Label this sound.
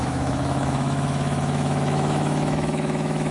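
truck engine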